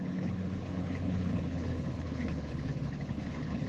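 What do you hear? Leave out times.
Rice combine harvester's engine running steadily, growing louder as the machine comes closer.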